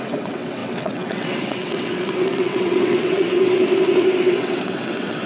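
JR Kyushu 305 series electric train running, heard from inside a motor car: steady wheel-on-rail rumble with the Toshiba permanent-magnet motor's inverter drive adding a thin high whine from about a second in and a stronger hum through the middle.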